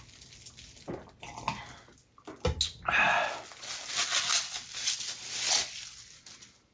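Plastic wrapper crinkling and tearing in irregular bursts as a plastic fork is unwrapped, with a short knock just before it starts.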